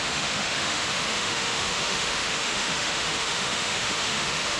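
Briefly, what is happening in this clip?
Waterfall pouring down a rocky gully into a plunge pool: a steady, loud rush of falling water.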